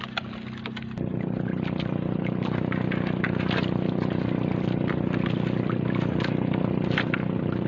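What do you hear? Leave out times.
A small boat's engine running steadily, with water splashing and dripping as a wet gill net is hauled in by hand over the side.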